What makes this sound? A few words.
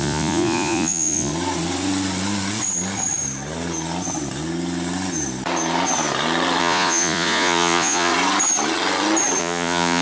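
buggy engine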